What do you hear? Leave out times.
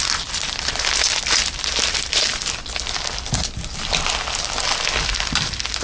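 Hands squeezing and stretching crunchy slime packed with foam beads, giving a steady stream of fine crackles and small pops, a few of them louder and sharper.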